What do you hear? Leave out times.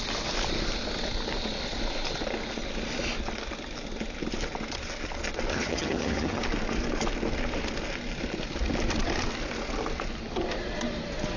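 Mountain bike riding over a dirt trail: tyres running over loose dirt and rocks, with frequent short knocks and rattles from the bike over bumps.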